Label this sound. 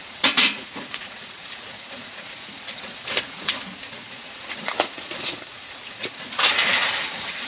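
coffee grinder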